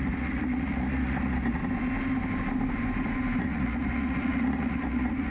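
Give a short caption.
Vehicle driving slowly along a dirt road: a steady engine drone with tyre and road noise, unchanging throughout.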